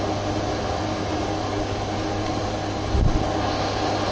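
Steady low hum of an electric machine motor running in a lathe workshop, with one short knock about three seconds in.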